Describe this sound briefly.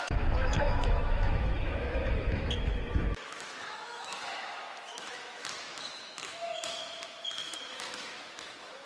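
Futsal being played in an echoing sports hall: the ball being kicked and bouncing on the wooden floor, with players' shouted calls at several points.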